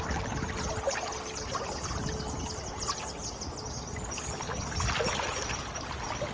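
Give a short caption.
A stream flowing steadily over rocks.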